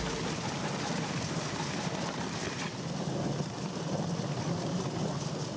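Dog sled team on the move: a steady noisy rush of the sled and the huskies' paws running over snow.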